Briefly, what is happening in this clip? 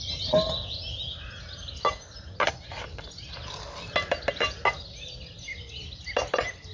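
Birds singing, with scattered sharp clinks and knocks as a metal bowl and plastic food tubs are handled on a wooden table.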